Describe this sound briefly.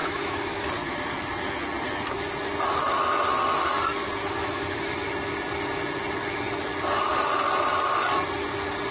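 Small metal lathe running with a steady hum while the tool turns a metal bar down.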